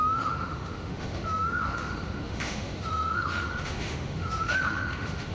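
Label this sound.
whistled call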